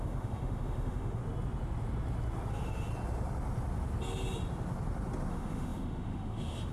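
Yamaha FZ25's 249 cc single-cylinder engine running as the bike is ridden slowly, mixed with wind noise on the rider's camera microphone. A short horn toot from traffic sounds about halfway through.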